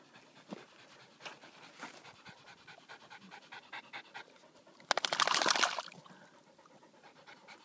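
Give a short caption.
Dog panting steadily.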